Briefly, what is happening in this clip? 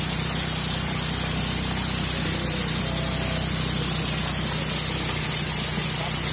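Motorized corn sheller running steadily as cobs are fed in: a loud, even rushing hiss over the low hum of its motor.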